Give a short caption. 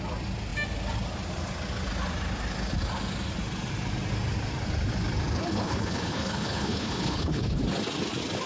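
Street traffic: vehicle engines running and passing.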